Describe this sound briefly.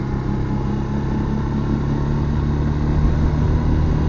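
Yamaha FZS V3's single-cylinder engine running at a steady pace while riding.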